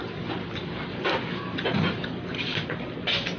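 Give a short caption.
Eating and table-handling noises: chewing and mouth sounds with a string of short clicks and knocks as a bottle and the plate are handled.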